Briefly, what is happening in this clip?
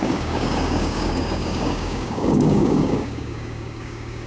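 Lifted pickup truck's engine held at high revs in a burnout, with the spinning tires adding a loud hiss.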